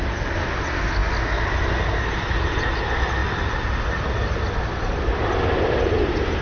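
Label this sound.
jet airliner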